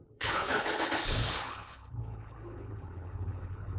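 Honda Accord's engine starting: a loud burst of cranking and catching about half a second in, lasting about a second and a half, then the engine settles into a steady low idle.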